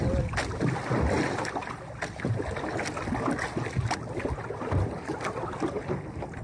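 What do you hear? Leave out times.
Choppy sea water slapping and lapping against the hull of a small outrigger boat, with wind on the microphone and scattered light knocks.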